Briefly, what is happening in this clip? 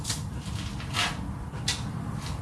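Scattered clicks, knocks and clinks as a refrigerator is opened and beer bottles are taken out and carried.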